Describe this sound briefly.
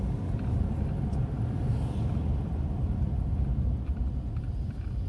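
Road noise inside a moving car's cabin.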